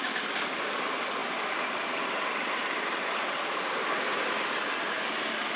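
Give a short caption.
Steady rushing noise with no clear source.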